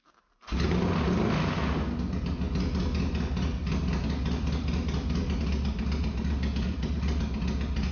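1973 Yamaha TX650's parallel-twin engine with a cored-out exhaust, catching on the first kick about half a second in. It is on its first startup after a carburettor rebuild, running steadily on choke with no throttle, and is really loud. It cuts off abruptly near the end.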